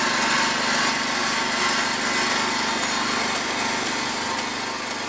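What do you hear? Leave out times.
Small engine of an Iseki riding rice transplanter running steadily as it plants seedlings.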